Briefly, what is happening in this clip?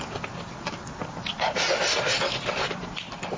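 Close-up eating sounds: chewing and slurping instant noodles.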